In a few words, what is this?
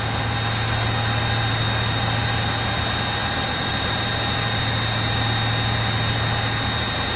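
vehicle engine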